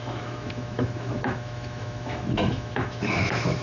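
Light metal clicks and taps, about five spread over a few seconds, as a stump is taken out of a clock-plate rebushing machine and another fitted in its place. A faint low hum runs underneath.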